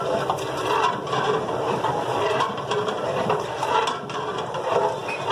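Steady hiss of a lit gas burner under a large aluminium degh, with a long metal ladle scraping and clinking against the pot as the korma is stirred.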